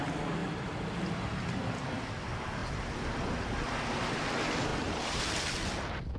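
Wind buffeting the microphone over waves washing against shoreline rocks. A wave surge swells louder about four and a half seconds in.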